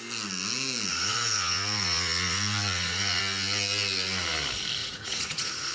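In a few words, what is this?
rotary tool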